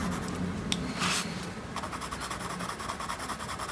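Derwent Lightfast coloured pencil shading on paper: faint, quick, even scratchy strokes, with a slightly louder stroke just after a second in.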